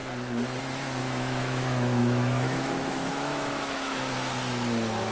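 Suzuki Jimny's engine revving hard under load as it tries to claw up a rutted snowy, muddy slope. The revs hold high, then drop about four and a half seconds in as the climb stalls for lack of axle articulation.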